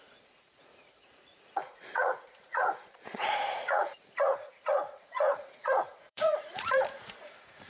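A hunting hound barking steadily at a treed bobcat, a tree bark. It starts about one and a half seconds in and repeats about twice a second, with one longer, rougher bawl in the middle.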